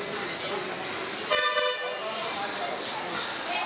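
A vehicle horn honks briefly about one and a half seconds in, over a steady background murmur of people talking.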